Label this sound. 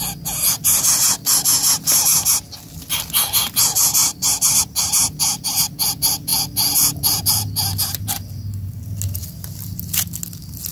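bird chick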